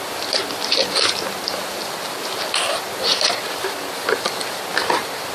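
Pocket knife cutting into a small cardboard box and its tape, giving faint, irregular crackles and clicks.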